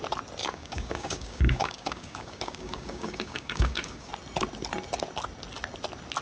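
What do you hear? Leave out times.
A dog eating from a ceramic bowl close to the microphone: irregular crunching and chewing of kibble, beef, sweet potato and bell pepper pieces, with sharp clicks as its teeth and muzzle touch the bowl.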